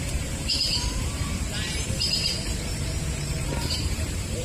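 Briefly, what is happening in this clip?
A bird calling over and over.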